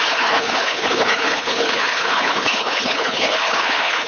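A Dremel rotary tool with a grinding stone cutting into the aluminium cylinder head, opening up clearance for a head-stud socket, while a shop vacuum runs alongside and draws away the chips. The noise is steady with a constant hum, and its grit changes as the stone bites.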